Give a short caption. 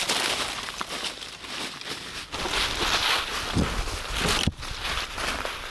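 Footsteps crunching through dry fallen leaves and twigs in an uneven walking rhythm.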